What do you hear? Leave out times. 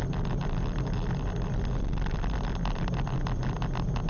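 Steady, loud low rumble of a car's engine and tyres on the road, heard from inside the cabin while driving in city traffic.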